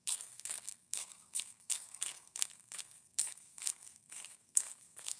Sound effects > Human sounds and actions
sinking some cereal in the milk with a wood spoon